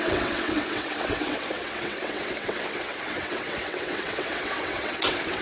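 Steady low background noise, broken near the end by two sharp knocks about a second apart.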